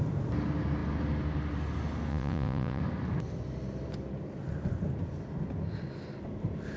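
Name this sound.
car interior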